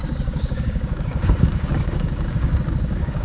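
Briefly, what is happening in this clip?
Small boat outboard motor idling steadily, a fast even low putter.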